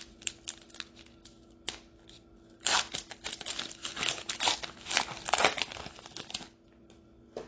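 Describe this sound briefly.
Plastic wrapper of a basketball trading-card pack being torn open and crinkled by hand, in two stretches of crackling.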